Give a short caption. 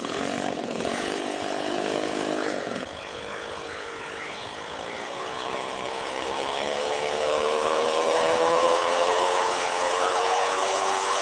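Monowheel's small engine running.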